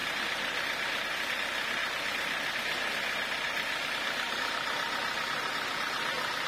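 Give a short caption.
Band sawmill running steadily while no cut is being made: an even mechanical whirring with a faint steady hum.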